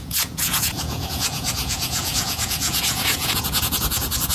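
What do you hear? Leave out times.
A small piece of sandpaper is rubbed by hand over the scuffed leather toe of a Blundstone boot, smoothing the scuffed area.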